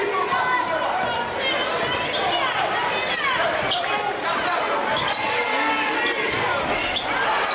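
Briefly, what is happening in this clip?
Gym sound of a live basketball game: the ball bouncing on the hardwood court and players' sneakers squeaking, under steady shouting and chatter from a crowd in the stands.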